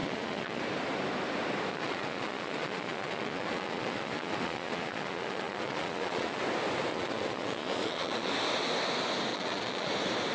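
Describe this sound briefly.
Sea surf washing steadily against a rocky shore, an even rushing noise.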